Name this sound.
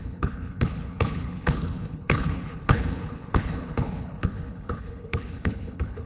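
basketball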